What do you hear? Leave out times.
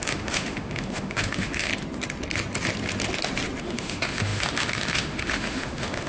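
A sheet of A4 paper being folded and creased by hand for an origami model: irregular crinkling and rustling with small sharp crackles as the folds are pressed flat.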